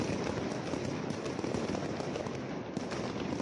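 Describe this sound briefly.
Fireworks display with many shells bursting at once: a dense, unbroken barrage of bangs and crackle.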